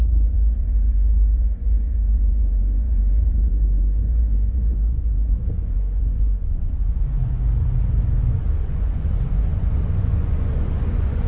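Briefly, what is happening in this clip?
A car driving along a road, with a steady low rumble of engine and road noise.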